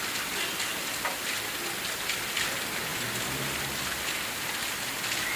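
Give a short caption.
Steady outdoor background hiss with scattered faint ticks and clicks.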